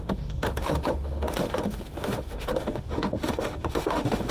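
Scissors snipping around a plastic milk jug: a quick, irregular run of sharp clicks, several a second.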